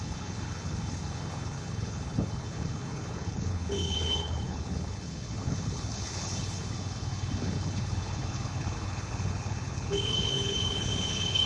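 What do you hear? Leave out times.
Steady engine rumble and road noise of a moving vehicle on wet streets, heard from inside.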